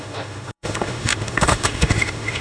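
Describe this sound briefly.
Scattered clicks, taps and light scrapes as the plastic-cased circuit-board fuse box is handled and set down on the workbench, over a steady low hum.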